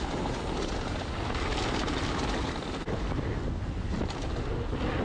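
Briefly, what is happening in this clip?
Wind rushing over the camera microphone and the tyres of a Mondraker Foxy mountain bike rumbling on a hard-packed dirt trail at speed, with a couple of short knocks from the bike over bumps.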